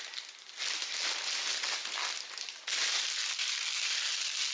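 Plastic grocery packaging crinkling and rustling as items are pulled out of a mesh shopping bag, growing denser and louder about three seconds in.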